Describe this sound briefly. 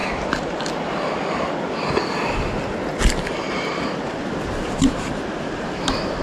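Soft steady flow of a small river.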